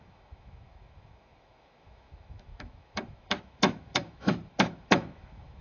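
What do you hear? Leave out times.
Blows struck on a heavy timber log, knocking it over into position.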